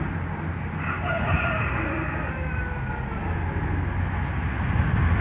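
A rooster crowing: one long call about a second in, and another starting near the end, over a steady low rumble.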